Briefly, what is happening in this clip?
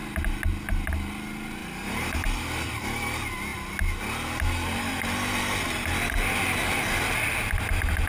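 Quad bike engine running under throttle as it is ridden, its pitch rising and falling, heard through wind buffeting on a helmet-mounted camera microphone. Frequent sharp knocks and clicks come through the whole time.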